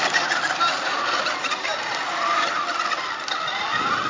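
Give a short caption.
Child's battery-powered ride-on go-kart driving over rough asphalt: its hard plastic wheels rolling and rattling over the surface, with a small electric motor running. The clattering runs on steadily.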